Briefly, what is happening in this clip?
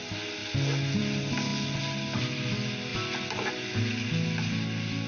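Noodles and sauce sizzling in a hot nonstick frying pan while being stirred and tossed with a wooden spatula. Irregular short clicks and scrapes of the spatula against the pan run through the sizzle.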